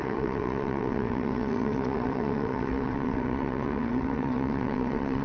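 Steady cabin noise inside a Boeing 737 MAX 8-200 moving slowly on the ground: a constant rumble with a steady hum. About half a second in, a lower hum takes over from a higher one.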